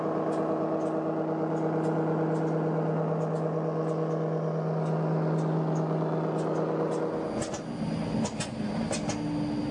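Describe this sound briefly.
Industrial brush sanding machine running with a steady, multi-tone hum.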